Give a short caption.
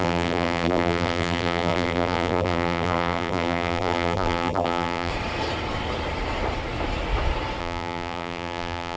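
Bulleid Battle of Britain class steam locomotive 34081 running past on the next track.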